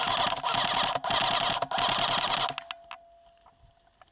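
Airsoft rifle firing on full auto in four quick bursts, each a fast, even rattle of shots, stopping about two and a half seconds in.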